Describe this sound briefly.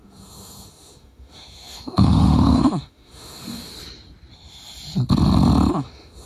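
French Bulldog snoring in its sleep.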